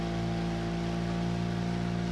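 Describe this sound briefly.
Motorboat engine running steadily at a constant pace, holding an even pitch throughout.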